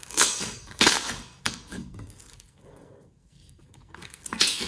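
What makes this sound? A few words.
slime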